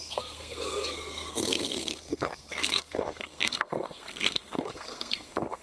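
A person gulping a drink down from a can, with repeated swallowing and the liquid sloshing.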